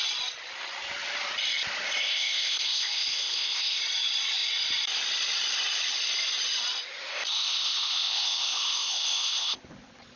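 Handheld angle grinder cutting through a natural stone tile: a high, steady whine with gritty grinding. It eases off briefly twice as the disc comes out of the cut, then stops near the end.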